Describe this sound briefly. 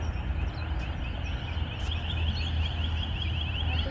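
Birds calling.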